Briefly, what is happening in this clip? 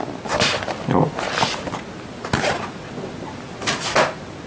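Plastic packaging rustling and crinkling in short, irregular bursts as a trading-card collector's binder is handled, with a couple of light knocks on the wooden table.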